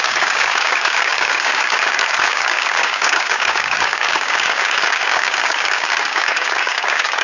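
A crowd applauding, many hands clapping in a dense, steady patter.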